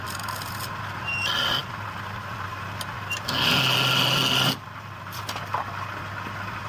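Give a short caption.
Wood lathe running with a steady low hum as a wooden bowl spins, with several louder stretches of scraping as a tool or abrasive works the turning wood.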